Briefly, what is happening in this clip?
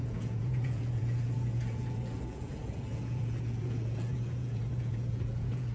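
Steady low hum of supermarket refrigeration and ventilation, with faint scattered clicks and rattles.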